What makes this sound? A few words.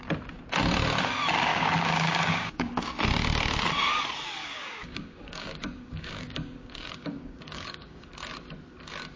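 power tool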